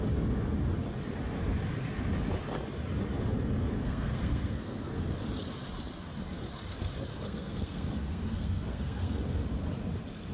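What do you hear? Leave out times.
Departing airliner climbing away after takeoff: a low engine rumble that slowly fades as it recedes.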